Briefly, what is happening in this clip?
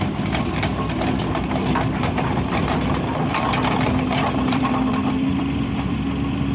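Bobcat 324 mini excavator's diesel engine running steadily while the machine tracks and moves its arm.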